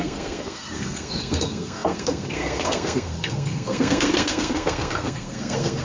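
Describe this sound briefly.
Chickens clucking low and on and off, with scattered sharp clicks and crunches.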